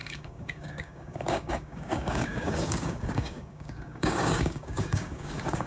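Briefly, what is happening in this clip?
A cardboard shipping box being cut open: a blade slitting the packing tape.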